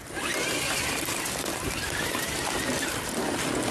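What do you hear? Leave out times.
Associated Electrics Element Trailrunner RC crawler driven in short, irregular spurts, its electric motor and drivetrain whining under throttle, with scraping and knocking as it works over rough ground.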